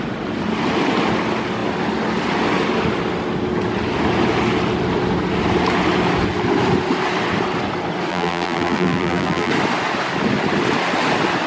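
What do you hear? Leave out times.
River water rushing and lapping against the bank, with wind buffeting the microphone and a faint steady low hum underneath.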